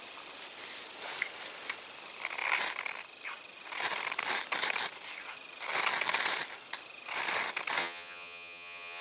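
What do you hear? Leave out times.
Firesteel (ferro rod) being scraped hard with a striker to throw sparks onto dry lichen and bark tinder.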